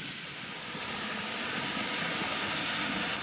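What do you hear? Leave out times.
Kintetsu 80000 series Hinotori N-gauge model train running on curved superelevated plastic track.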